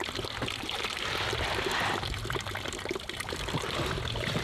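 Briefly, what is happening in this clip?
Spring water running from a wooden spout into a hollowed-log trough, a steady trickling splash.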